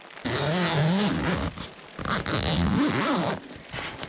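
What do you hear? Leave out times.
Tent door zip being pulled open in about three long strokes, over rain pattering on the tent.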